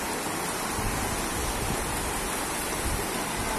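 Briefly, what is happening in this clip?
Steady rush of heavy rain and flooding water.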